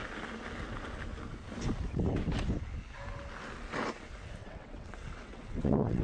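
Wind rushing over the microphone of a mountain bike rider's camera while riding, with the tyres rolling over a sandy dirt trail. The rumble surges louder about two seconds in and again about five and a half seconds in.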